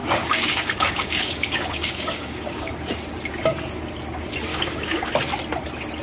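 Water trickling and splashing as dishes are washed by hand at a sink, with scattered sharp clicks and clinks of utensils.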